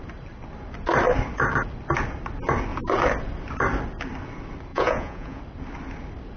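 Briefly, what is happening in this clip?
A spoon knocking and scraping against glass bowls as thick rice pudding with whipped cream is spooned into dessert bowls: a string of about eight short clinks and knocks at uneven intervals.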